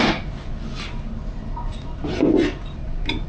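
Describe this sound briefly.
Light knocks and clatters of objects being handled at a table, with a camera tripod being moved and set up. There are about five knocks.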